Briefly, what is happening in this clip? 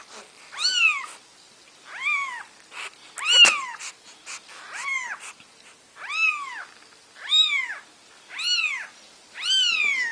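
Four-day-old Maine Coon kittens mewing: high, thin cries that each rise and fall in pitch.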